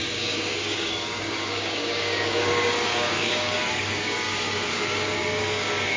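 Electric blower on a rice-husk-fired furnace running steadily, a low motor hum under a rush of air, then switched off abruptly at the very end.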